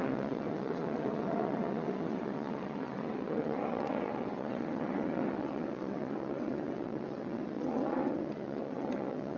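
Distant jet roar of Republic of Singapore Air Force F-15SG fighters after an afterburner bomb burst, a steady rumble that slowly grows quieter.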